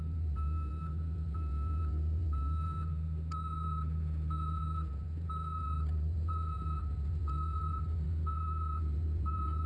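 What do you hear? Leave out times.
Tracked swamp crawler's diesel engine running steadily as the machine backs.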